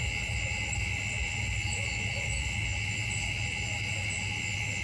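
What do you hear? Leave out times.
Steady chorus of insects in the trees, a continuous high-pitched drone in several bands that does not break, over a low rumble.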